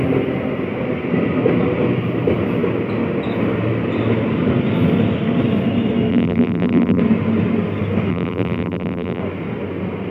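Electric multiple-unit (EMU) local train running past on the rails: a steady rumble and rattle of the coaches with a low hum under it, easing off slightly near the end.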